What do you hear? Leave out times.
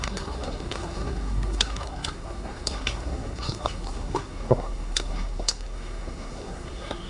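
Two people eating rice and fried fish with their hands, close-miked: chewing with many sharp, irregular mouth clicks.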